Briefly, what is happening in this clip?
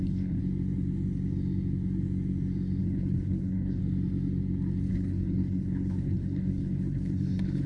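Engine idling steadily, a low even hum.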